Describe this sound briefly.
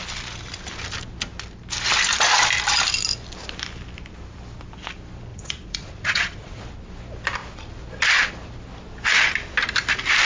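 Loose plastic Lego bricks clattering as hands rummage through a pile.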